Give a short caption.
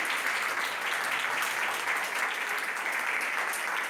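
Audience applause: many people clapping steadily throughout.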